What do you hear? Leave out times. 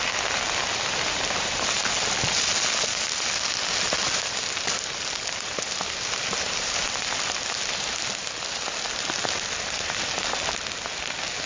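Burnt BMW plastic motorcycle side case still smouldering: a steady hiss with frequent small crackles and pops.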